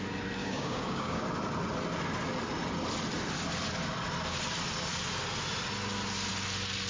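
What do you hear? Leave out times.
Large engine running steadily, its pitch shifting slightly now and then.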